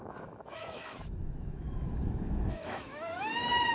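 Deep rumble of tyres on a wet road surface as a vehicle sets off, then a high electric motor whine rising steadily in pitch, with several overtones, over the last second as it accelerates.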